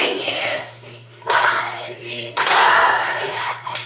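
Many children's voices talking over one another in a classroom, none clear enough to follow. Two sharp, loud sounds cut in at about a second and a half and just under three seconds, over a steady low hum.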